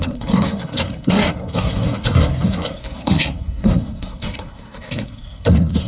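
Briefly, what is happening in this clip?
Hollow concrete blocks being handled and set down on a stack.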